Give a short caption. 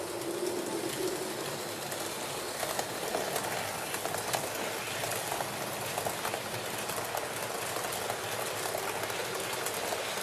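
HO-scale model TEE train running on track, a steady rattle of many small wheel clicks.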